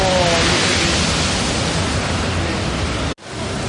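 Storm surf from a typhoon crashing against a seawall, mixed with strong wind, making a loud, steady roar of rushing noise. It cuts off abruptly near the end.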